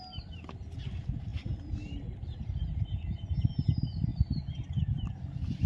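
Birds chirping outdoors, with short chirps and a few longer falling whistles, over a low, uneven rumble.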